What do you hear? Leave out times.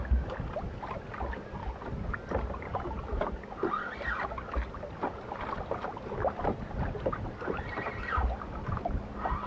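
Water lapping and slapping against a small boat's hull, with scattered irregular knocks and clicks over a faint steady hum and low rumble.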